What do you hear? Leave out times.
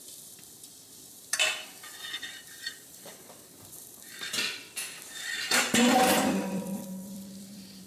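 Kitchen utensils clinking, tapping and scraping against a nonstick skillet as a raw salmon patty is laid in to fry.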